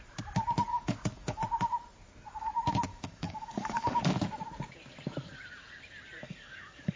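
Quail pecking at bait on a plastic lid, a rapid run of sharp taps, under a short bird call repeated about once a second. About four seconds in there is a louder clatter as the lid tips, after which the calls stop and fainter, higher chirps follow.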